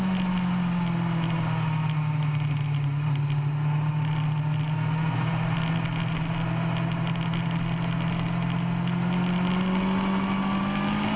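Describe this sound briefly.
2005 Kawasaki Ninja ZX-10R's inline-four engine running hard through a DanMoto racing exhaust, heard from on the bike at track speed.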